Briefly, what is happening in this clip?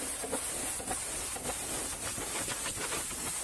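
Pressure-washer lance spraying a high-pressure jet of water, rinsing foam off a truck's wheel and side panels: a continuous loud hiss.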